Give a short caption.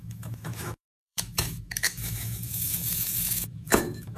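A run of short kitchen sounds: crushed cornflakes crunching and rustling, and an ice-cream scoop and hands scraping and clinking against glass dishes.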